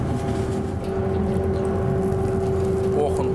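A steady mechanical hum with one constant mid-pitched tone over a low rumble; the tone becomes clearer about half a second in.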